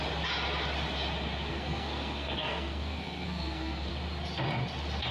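Wheeled excavator's diesel engine running steadily as the machine swings and digs, with a few short knocks from the bucket and arm working in the soil.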